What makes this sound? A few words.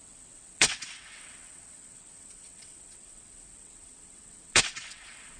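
rifle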